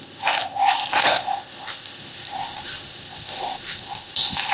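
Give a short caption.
Nail clipper working on toenails: a few sharp snips, with bursts of crunchy scraping between them as the nails are trimmed and cleaned.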